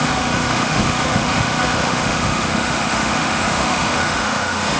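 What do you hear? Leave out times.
Engine of a crane barge working a clamshell grab, running steadily with a continuous mechanical drone.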